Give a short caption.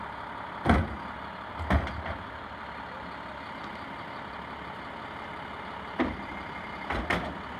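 Automated side-loader recycling truck with its engine running steadily, as its hydraulic arm grips a wheeled plastic recycling cart, lifts and tips it into the hopper, and sets it back down.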